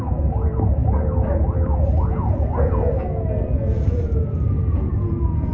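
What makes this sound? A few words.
siren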